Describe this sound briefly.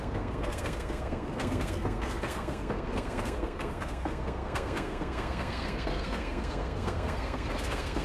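Train passing close by.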